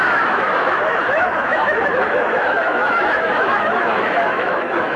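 Studio audience laughing at a punchline: a long wave of laughter from many people, holding steady throughout.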